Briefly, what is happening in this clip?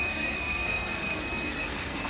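A steady high-pitched whine holding one pitch and wavering slightly in strength, over a low background rumble.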